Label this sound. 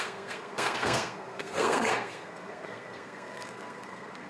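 aluminium foil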